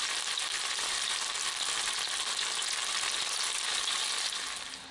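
Chicken thigh frying in hot oil in a nonstick pan: a steady sizzle dotted with many small crackling pops. It fades down sharply near the end.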